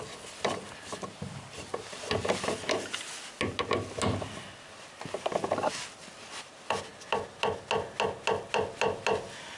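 Ratchet wrench with a 17 mm socket on an extension, tightening the fuel-line bolt on a fuel pump's top plate: scattered clicks and scrapes, then a run of evenly spaced clicks, about three or four a second, in the second half.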